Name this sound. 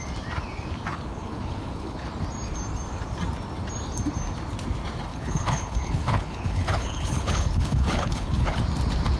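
horse hooves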